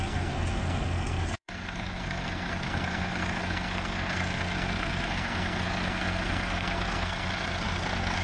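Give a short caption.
International 4900 truck's six-cylinder diesel idling with a steady, even clatter, heard close up at the open engine bay.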